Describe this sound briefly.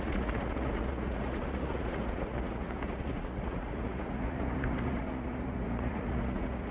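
Motorcycle running at speed on a drag run, with heavy wind rush on the microphone.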